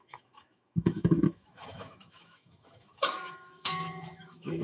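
Metal spatula scraping and knocking against a Lodge 14-inch cast iron wok while stirring diced onions, starting about a second in, with a few ringing metallic clangs near the middle.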